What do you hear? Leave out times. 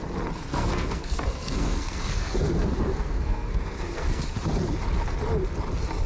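Steady, loud wind buffeting on an action camera's microphone, a dense rushing noise that swells and dips irregularly.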